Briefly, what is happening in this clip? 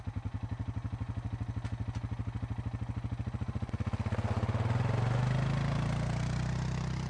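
An ATV engine runs at a rapid, even idle chug.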